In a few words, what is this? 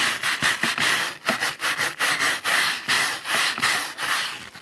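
scrub brush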